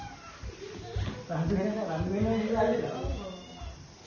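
A person's drawn-out, wavering voice, wordless or unclear, loudest from about one and a half seconds in for about two seconds.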